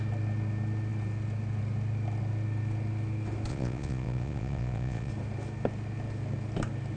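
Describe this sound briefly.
A steady low hum with a few sharp clicks on top.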